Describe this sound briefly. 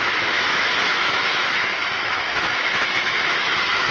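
Steady rolling noise of an O gauge model train's metal wheels running along the track, heard from on board the flatbed car that the locomotive is pushing.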